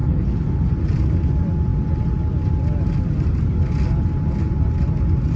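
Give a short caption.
Steady low rumble of a Boeing 787 airliner heard from inside the passenger cabin, with a faint steady whine that breaks off now and then.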